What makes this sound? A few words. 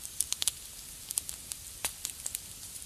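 campfire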